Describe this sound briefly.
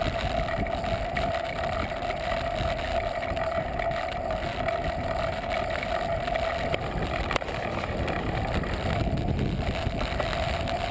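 Mountain bike ridden fast down a rough, rocky, rooty trail: continuous rattling and rumbling from tyres and frame, with wind noise, heard through a GoPro action camera.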